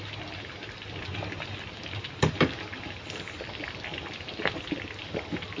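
Chicken curry broth boiling in a wok, bubbles popping and crackling steadily, with one louder click about two seconds in.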